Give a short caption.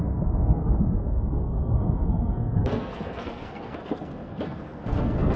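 An outrigger canoe being capsized at sea, with water splashing and churning around the hull and paddler as it rolls over, and wind on the microphone.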